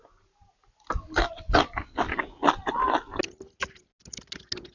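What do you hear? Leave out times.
Close-miked mouth sounds of eating by hand.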